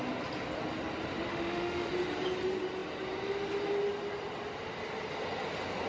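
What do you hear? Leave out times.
Kintetsu electric train pulling out of the station.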